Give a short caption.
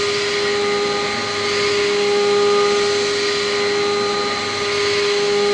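Solid carbide end mill on a CNC mill side-milling 1045 steel at 6100 RPM, a steady pitched cutting whine over coolant and chip hiss that swells and fades in a regular pulse as the tool circles the bore.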